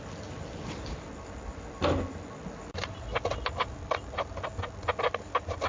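A kitchen knife slicing onions on a wooden chopping board: from about three seconds in, a quick run of sharp knocks, roughly five a second, each stroke going through the onion into the board. A single duller knock comes about two seconds in.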